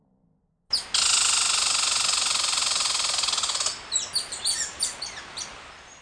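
A dense chorus of bird chirping starts suddenly about half a second in, thins to separate short falling chirps a few seconds later, and cuts off abruptly just before the end.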